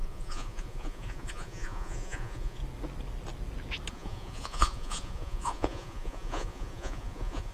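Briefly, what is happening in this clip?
Close-up mouth sounds of a person chewing half-cooked shrimp in a lime-dressed shrimp koi: small wet smacks and crunches scattered throughout.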